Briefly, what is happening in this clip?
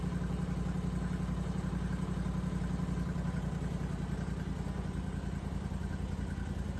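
Homemade bandsaw sawmill running as its sawhead travels along the track past a squared log.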